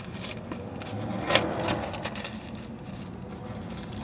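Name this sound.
book pages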